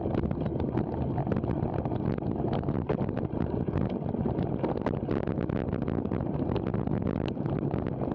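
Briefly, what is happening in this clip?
Cyclo-cross bike ridden fast over a dirt and grass course: a steady rush of wind on the on-board camera's microphone and tyre noise, with frequent knocks and rattles from the bike over the bumps.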